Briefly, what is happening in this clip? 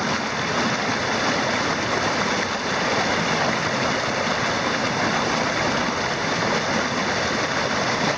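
River water pouring over a block stone weir, a steady rush of white water.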